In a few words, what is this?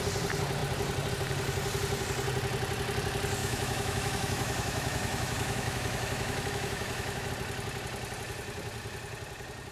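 motorcycle engine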